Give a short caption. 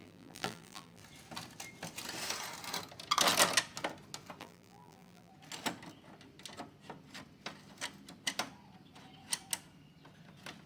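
Metal clicks and clatter from a car power window regulator and its hex-socket bolts being handled and fitted onto an aluminium door frame.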